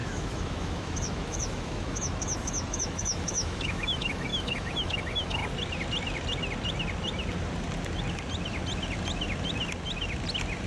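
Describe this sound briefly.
Steady low rumble of a Norfolk Southern diesel freight train passing.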